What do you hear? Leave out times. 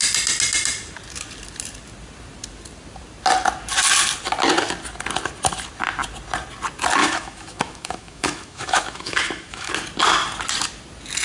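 Small plastic containers of sequins and beads being handled over a glass dish.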